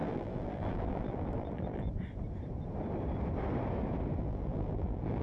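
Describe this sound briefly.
Wind rushing over an action camera's microphone in paragliding flight, a loud steady buffeting. Runs of faint short high beeps, stepping in pitch, come through it at intervals, the sound of a flight variometer signalling lift.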